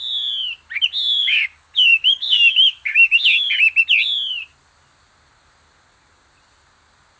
Hong Kong Trail Sec., Hong Kong - H021 Distance Post
The twenty-first distance post in HK Trail, located at the Southeast of Chi Fu Valley. Rarely closely recorded the duet of Chinese hwamei; You may also hear the busy traffic of Pokfualm Road in the open view.
港島徑第二十一個標距柱，位於置富山谷東南方。罕有地超近距離錄到野生畫眉的雙唱口; 由於位置開揚，也能聽到薄扶林道繁忙的交通。
#Bird, #Cicada